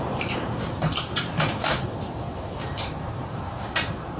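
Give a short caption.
Close-up eating sounds: scattered wet mouth clicks and smacks while food eaten by hand is chewed.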